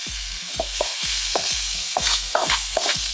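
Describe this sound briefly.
Shredded potatoes and dried chilies sizzling loudly in hot oil in a nonstick wok.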